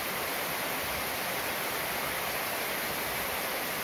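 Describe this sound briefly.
Heavy rain falling steadily on a corrugated metal roof, a dense, even hiss that never lets up.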